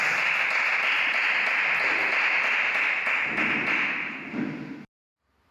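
Clapping from a small group of people, dense and steady, cutting off abruptly about four and a half seconds in.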